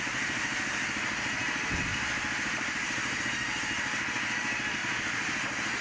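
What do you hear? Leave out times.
Industrial vertical band saw running steadily while a teak log is fed through the blade, a constant mechanical hum with a high steady whine.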